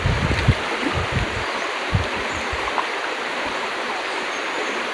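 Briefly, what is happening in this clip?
Shallow river water rushing over rocks, a steady even noise.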